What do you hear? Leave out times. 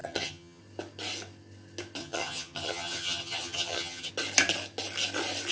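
A metal spoon stirring and scraping thick cake batter in a metal bowl, with frequent irregular clinks and scrapes against the bowl. A steady low hum runs underneath.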